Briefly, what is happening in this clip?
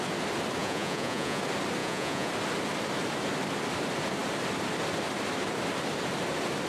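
Mountain-stream waterfall pouring over rocks into a pool: a loud, steady rush of white water with no change throughout.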